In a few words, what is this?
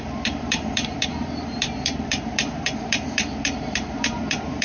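toy drill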